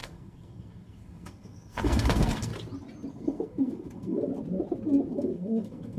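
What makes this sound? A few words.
pigeon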